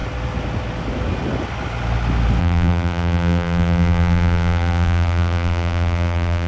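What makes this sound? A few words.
tractor engine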